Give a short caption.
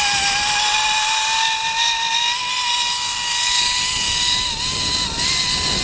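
Zipline trolley pulleys running along the steel cable.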